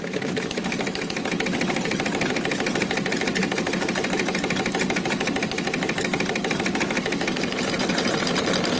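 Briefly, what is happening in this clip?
Wilesco D-20 miniature steam engine running, its flywheel driving belt-driven line shafting and toy workshop machines.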